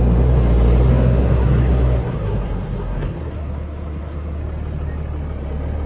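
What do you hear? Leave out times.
2007 New Holland T7050 tractor's six-cylinder diesel engine running as the tractor drives.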